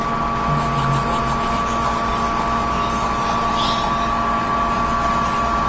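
A steady electrical hum with a faint high whine. Over it comes light scratching of a pen on paper as the stripes of a drawing are shaded in, clearest about a half to one and a half seconds in.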